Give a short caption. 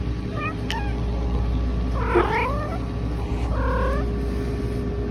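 Long-haired calico cat meowing in short, talk-like calls, about four of them.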